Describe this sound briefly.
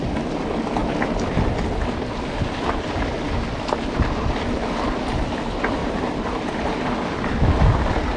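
Wind buffeting the microphone of a camera riding along on a mountain bike, a loud low rumble with scattered clicks and knocks.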